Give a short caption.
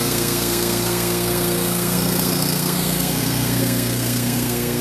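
Single-cylinder petrol engine of a 20-year-old Rover rotary lawnmower running steadily at working speed while cutting grass, a continuous even hum with no break.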